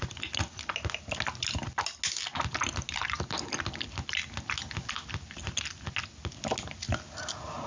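Close-miked chewing of soft, fatty yellow stingray liver: a quick, irregular run of wet mouth clicks and smacks.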